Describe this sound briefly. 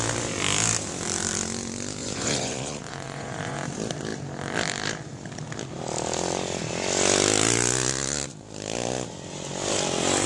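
Off-road racing motorcycles revving through a dirt corner and passing close by one after another, each engine's pitch rising and falling as it goes by.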